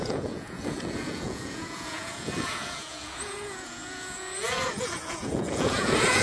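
Motors and propellers of a 250-size racing quadcopter whining in flight, the pitch sweeping up and down as the throttle changes, growing louder toward the end. A rushing noise is the loudest sound at the start.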